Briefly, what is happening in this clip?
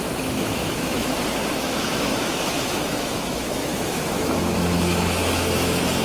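Sea waves washing steadily onto a beach.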